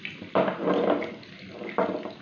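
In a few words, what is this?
frying butter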